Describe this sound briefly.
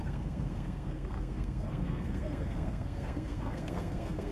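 Scattered, faint voices of people talking in the background over a steady low rumble.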